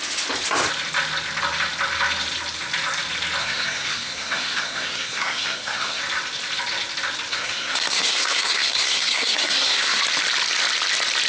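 Raccoon pieces frying in hot oil in a pan: a steady sizzle that jumps to a much louder, brighter sizzle about seven and a half seconds in, with a sharp knock about half a second in.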